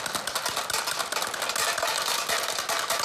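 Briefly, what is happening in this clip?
A metal scraper chopping a bundle of hardened pulled-sugar candy sticks into small sweets against a stone block.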